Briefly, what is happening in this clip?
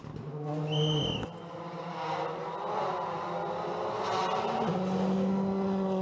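Rally cars at full speed on a gravel stage, their turbocharged engines rising and falling in pitch through repeated gear changes and throttle lifts. A few short high whistles cut in now and then.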